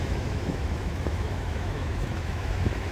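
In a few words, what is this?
ocean waves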